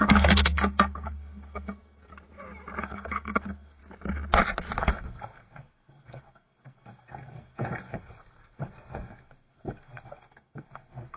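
Handling noise from an action camera being picked up and moved: a loud knock just after the start, a second about four and a half seconds in, and scattered rubbing and knocking later, over a low steady hum for the first five seconds.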